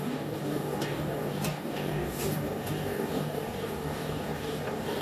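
Steady rushing noise with a low hum from a large pot steaming hard over its fire, with a few faint clicks.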